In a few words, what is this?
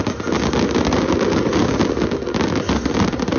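fireworks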